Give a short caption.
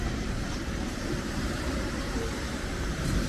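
City street background: a steady low traffic rumble.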